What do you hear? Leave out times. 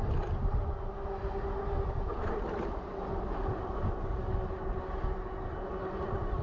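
Train running: a continuous low rumble with a steady mid-pitched hum and a few faint clicks.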